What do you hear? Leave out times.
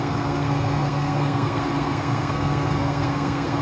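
Steady hum of an induction cooktop's cooling fan and coil running under a pan of simmering curry.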